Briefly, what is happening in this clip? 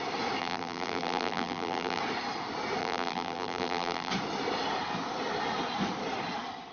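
JR Freight EF210 electric locomotive hauling a long container freight train past at speed.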